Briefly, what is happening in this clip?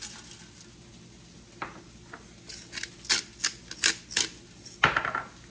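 A utensil clicking and scraping against a bowl as cut potatoes are stirred with seasoning.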